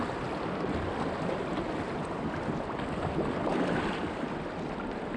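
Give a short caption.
River current rushing around a kayak, with wind buffeting the microphone and the splash of paddle strokes now and then.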